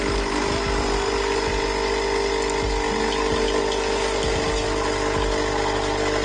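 A small electric motor running with a steady, even hum. It switches on abruptly just before and holds a constant pitch throughout, with a few faint clicks.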